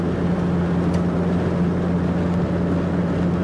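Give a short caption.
Steady road and engine noise heard from inside a moving vehicle's cabin, with a strong low hum.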